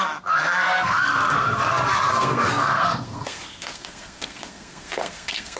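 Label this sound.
duck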